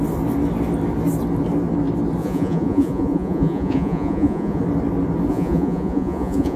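Steady cabin noise of an Airbus A320-family jet airliner in flight: a constant engine drone with a low hum and rushing air, heard from a window seat over the wing.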